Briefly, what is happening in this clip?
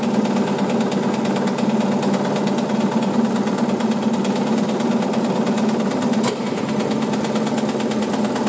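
Steady mechanical-electrical hum with a buzzy edge from the running high-voltage and vacuum apparatus, unchanging throughout.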